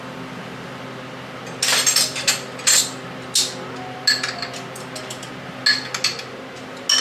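Ceramic bowl and glass food containers clinking as they are handled and set on a wooden tray: a quick cluster of clinks about two seconds in, then single sharp clinks every second or so.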